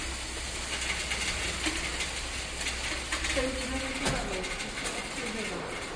Main Post Office, Jindřišská
Sound of the automatic counting machine for coins being emptied by a clerc. Recorded at the Main Post Office in Jindřišská. Different coins, each with specific sound. The coins of 50 hellers dissapear next year
8 August